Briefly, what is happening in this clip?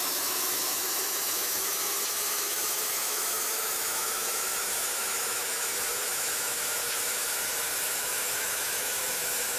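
Large band sawmill running steadily, its blade and drive giving a high whine over a hiss.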